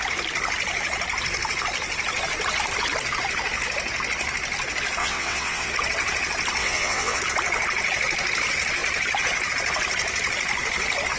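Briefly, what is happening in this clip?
A thin stream of water trickling and splashing steadily onto small plastic toy tractors, washing sand off them.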